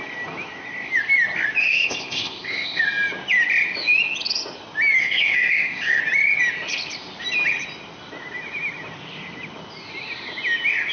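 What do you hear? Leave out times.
Small songbirds chirping and singing, many short high calls and phrases overlapping.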